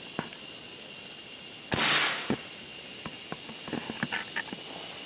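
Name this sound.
gunshot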